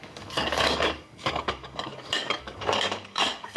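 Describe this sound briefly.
Kitchen utensils scraping and clattering against dishes and pans, in a string of short strokes, over a steady low hum.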